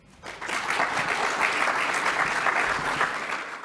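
Audience applauding, beginning about half a second in and fading away near the end.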